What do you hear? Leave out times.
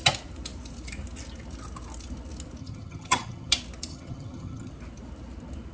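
Eggs being cracked against the edge of a bowl.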